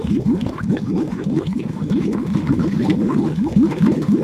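Aquarium water bubbling: a steady stream of small gurgling bubbles, each a quick rising blip, several every second.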